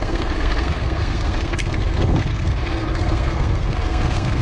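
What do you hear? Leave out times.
Wind buffeting the microphone and mountain bike tyres rolling over a gravel and dirt track on a downhill run.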